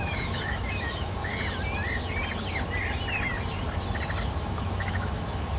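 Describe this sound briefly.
Several songbirds singing together, a busy mix of chirps, whistles and rapid trills over a low steady hum.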